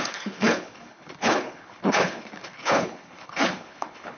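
Couch upholstery fabric being ripped off the frame by hand in repeated pulls: about six short tearing strokes, each roughly two-thirds of a second after the last.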